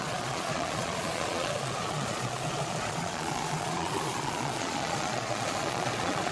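Shallow rocky stream running over small cascades: a steady, even sound of flowing water.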